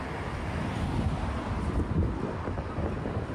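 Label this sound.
vehicle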